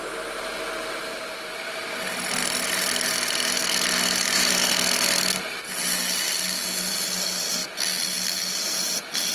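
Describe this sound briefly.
Wood lathe turning a paper-and-epoxy micarta blank while a turning gouge cuts it: a steady hissing, scraping cut over the lathe's hum.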